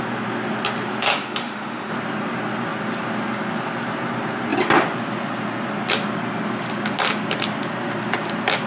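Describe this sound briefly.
Sharp, irregular clicks and cracks as a knife pries at a mud crab's shell on a cutting board and the shell is broken open.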